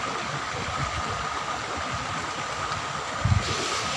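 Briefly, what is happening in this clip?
Steady splashing and gurgling of water running into a fish pond, with wind buffeting the microphone now and then and a thin steady high tone underneath.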